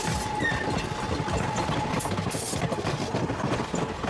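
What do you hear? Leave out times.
Vintage passenger coaches rolling past close by, their wheels clattering and clicking irregularly over the rails.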